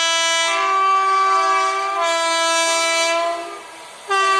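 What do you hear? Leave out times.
WAP-4 electric locomotive's horn sounding in long blasts that change between two notes.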